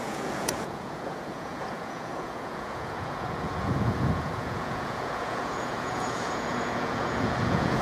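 Diesel freight locomotive approaching with its low engine rumble, which swells briefly about three and a half seconds in and grows louder near the end.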